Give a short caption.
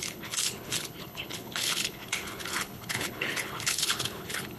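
A cat biting and chewing a dried capelin held in a hand.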